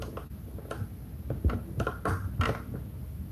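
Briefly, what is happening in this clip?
About eight light clicks and taps, irregularly spaced.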